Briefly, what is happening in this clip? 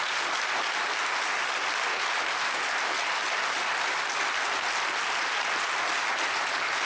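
A large audience of seated members applauding.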